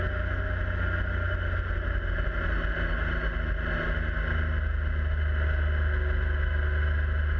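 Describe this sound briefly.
Yamaha YXZ1000R SS side-by-side's three-cylinder engine running under way, heard from inside the open cab, its revs rising and falling several times over a heavy low rumble.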